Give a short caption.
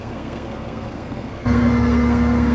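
Fire engine's engine running steadily to power the extended aerial ladder, a low hum with a held tone.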